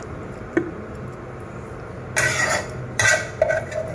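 Metal spoon on a ceramic plate: one light tap just under a second in, then three short scrapes in the second half as it cuts through the cooked fish.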